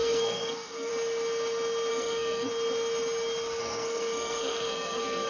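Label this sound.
vacuum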